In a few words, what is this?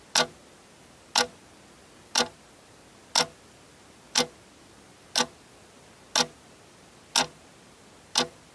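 clock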